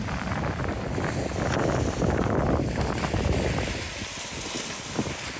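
Wind buffeting the microphone in uneven gusts, over small waves washing onto the beach; the gusts ease about three and a half seconds in.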